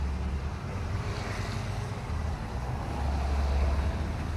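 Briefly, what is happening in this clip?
Traffic on a wet road: cars and motorcycles pass one after another, their tyres hissing on the wet asphalt, over a low rumble that swells and fades several times.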